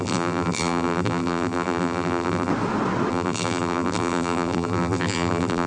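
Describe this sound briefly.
Someone eating noodles with wooden chopsticks off a plate: a few short, light clicks and mouth sounds.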